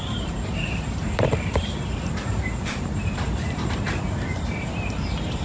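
A kitten crunching dry kibble: a few scattered crisp clicks, one sharper a little under one and a half seconds in, over steady outdoor background noise with faint bird chirps.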